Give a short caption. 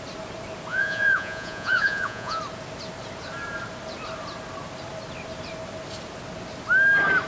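Fish eagle calling in the distance.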